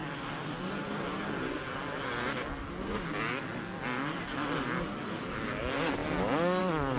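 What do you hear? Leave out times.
Several two-stroke motocross bikes racing, their engines revving up and down as riders work the throttle through turns and jumps.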